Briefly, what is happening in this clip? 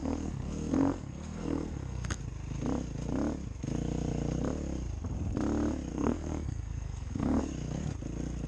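KTM EXC-F 350 enduro bike's single-cylinder four-stroke engine being ridden hard, revving up and falling back again and again with the throttle and gear changes, with the bike clattering over the rough trail.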